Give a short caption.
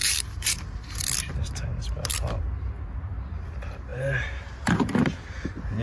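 Ratchet wrench clicking in short bursts as a socket on an extension turns a coil-pack bolt on a small four-cylinder petrol engine.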